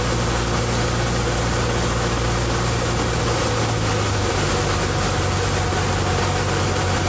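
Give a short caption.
Light training aircraft's piston engine and propeller droning steadily.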